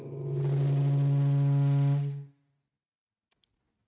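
A man's voice holding one long, steady low note for about two and a half seconds, heard as a drawn-out "hello", much louder than the talk around it.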